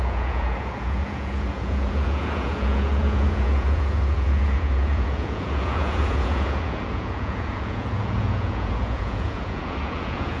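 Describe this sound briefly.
TU10 narrow-gauge diesel locomotive approaching with its diesel engine running in a low, rising and falling rumble.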